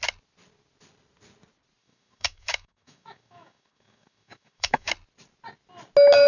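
Handling of a wooden hive box: sharp clicks and taps in pairs every couple of seconds, then a brief loud squeak ending in a click near the end.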